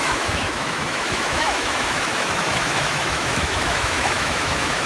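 Shallow river flowing: a steady rushing of water.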